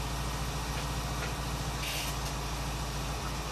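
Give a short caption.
Chevrolet Corvette Z06's LS6 V8 idling steadily through long-tube ARH headers and the stock mufflers.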